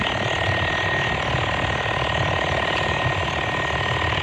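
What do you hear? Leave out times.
Knapsack sprayer spraying: a steady hiss with a steady high whine running through it.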